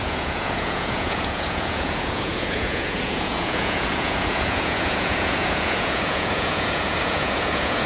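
Fast-flowing, peat-brown stream rushing over rocks in a steady wash of white water, with a low thump near the end.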